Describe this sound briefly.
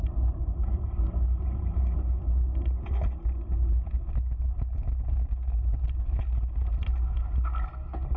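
Wind buffeting the microphone of a bike-mounted GoPro as a mountain bike with knobby tyres rolls along, with tyre rumble and repeated rattles and knocks as it runs over pavement joints and bumps.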